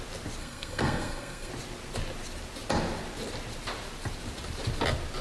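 Hand driver with a T15 Torx bit backing out long licence-plate screws: two sharp clicks about two seconds apart, with fainter ticks between and after them.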